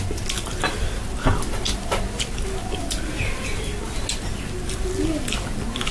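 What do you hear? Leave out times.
A person chewing food with the mouth close to the microphone, with frequent wet smacks and clicks at an irregular pace.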